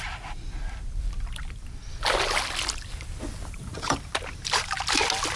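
Knocks and scrapes on a Hobie fishing kayak with water splashing, as a freshly landed fluke is handled on deck. A string of sharp knocks comes in the second half, the loudest pair about five seconds in.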